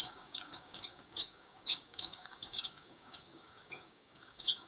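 Light metallic clicks and ticks of a small steel hand tool being handled against a shotgun's vent rib: a rapid, irregular run of about twenty sharp little clicks.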